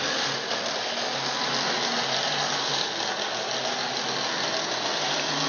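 Tri-ang Blue Pullman model train motor bogie running under power on the track, its small electric motor and gears whirring steadily with the wheels rattling on the rails.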